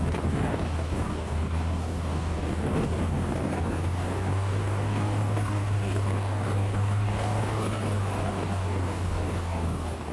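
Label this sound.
boat engine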